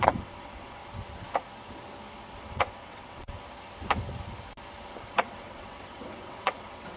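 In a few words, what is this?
clicks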